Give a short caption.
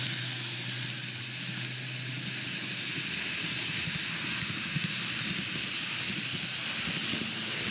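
N-gauge model train, a JR 485 series 3000 set, running on canted model track: a steady rolling hiss of wheels and running gear.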